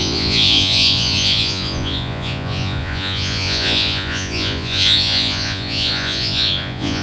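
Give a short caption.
Busy birdsong chorus of many small birds chirping and chattering over each other, with crows calling.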